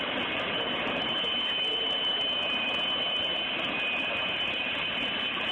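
Jet engine running steadily: a continuous high whine over a loud rushing roar.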